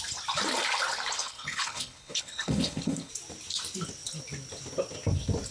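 Small irregular splashes and drips of river water around kayaks and their paddles, with a few soft low thumps.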